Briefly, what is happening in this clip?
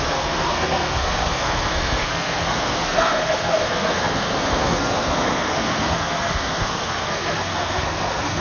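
Dense, steady rushing and pattering from masses of small fish flapping on wet sand at the water's edge, mixed with the wash of shallow surf.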